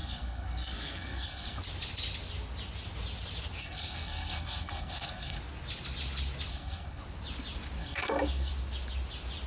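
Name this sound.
hose water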